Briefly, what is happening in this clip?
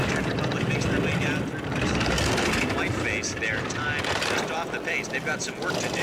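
A four-man bobsleigh running down an ice track.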